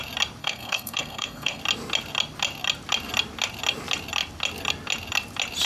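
A clock ticking steadily at a quick, even pace of about five ticks a second.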